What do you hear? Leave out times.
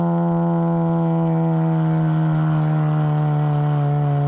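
Honda Civic Si's turbocharged 1.5-litre four-cylinder running through a straight-through front pipe, downpipe and race-muffler catback exhaust, accelerating hard.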